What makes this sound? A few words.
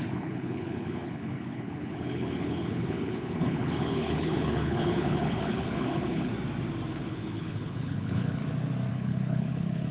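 truck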